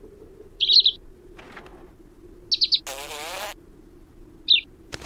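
Three short bursts of high small-bird chirping, about a second in, near the middle and again about a second later, with a brief rustling noise in between. A dull thump near the end.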